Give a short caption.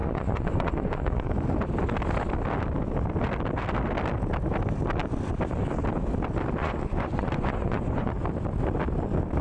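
Steady wind noise buffeting the microphone of a helmet camera on a Yamaha NMAX scooter riding at about 35–45 km/h, with the scooter's engine running underneath.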